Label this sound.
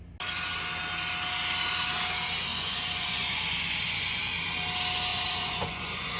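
handheld vacuum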